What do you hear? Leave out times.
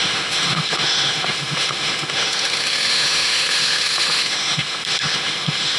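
Mountain bike rolling along a dirt trail: steady tyre and riding noise with the rear hub's freewheel ratcheting while coasting, and scattered small clicks and rattles. Two sharp knocks stand out.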